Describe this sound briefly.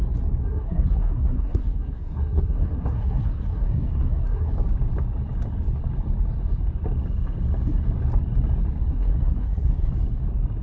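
Car cabin noise while driving on a dirt road.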